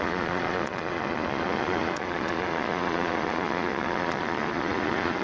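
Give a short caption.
Peterbilt semi tractor's diesel engine idling, loud and steady throughout.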